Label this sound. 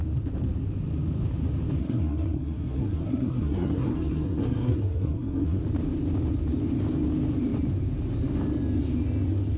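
engine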